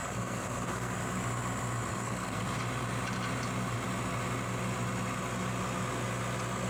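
Laser cutter's exhaust fan and pumps running with a steady hum and whir, clearing the smoke after a cut.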